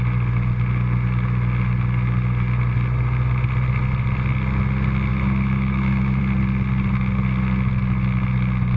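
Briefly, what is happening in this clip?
Road vehicle's engine running with a steady drone at constant speed.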